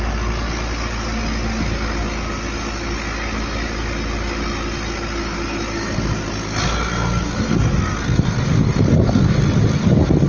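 An engine idling steadily with a low hum. In the last few seconds a louder, uneven low rumbling comes over it.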